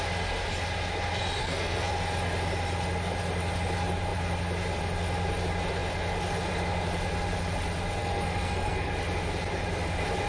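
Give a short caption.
Union Pacific freight locomotive's multi-chime air horn sounding a long blast, a short one and another long one, the tail of a grade-crossing signal. Under it runs the steady rumble of the diesel engine and rolling freight cars.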